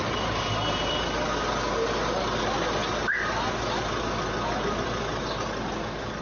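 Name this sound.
car engine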